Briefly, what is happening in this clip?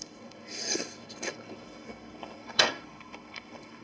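Close-miked chewing of a bite of pan-fried zucchini and oyster pancake (jeon).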